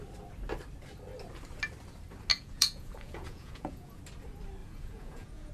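Light clicks and clinks of hand tools being handled and set on a wooden board, then a single sharp knock near the end as a hammer strikes a wood-handled chisel to start a cut.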